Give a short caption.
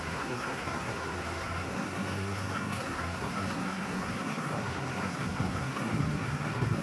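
Heavy rain falling steadily onto a flooded street, an even hiss throughout.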